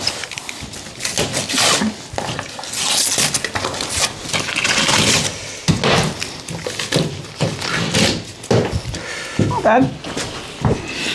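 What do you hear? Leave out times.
Drywall being cut by hand: a utility knife drawn through the board's paper face and gypsum in many short, irregular scraping strokes.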